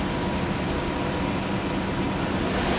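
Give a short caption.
Steady vehicle engine and road rumble with a constant hum, like riding in a vehicle on a highway.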